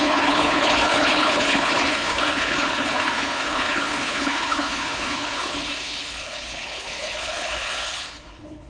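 Toilet flushing: a loud rush of water that slowly tapers off and stops about eight seconds in.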